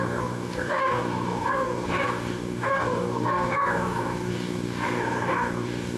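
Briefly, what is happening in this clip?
A pack of hare hounds giving tongue on the hare's scent.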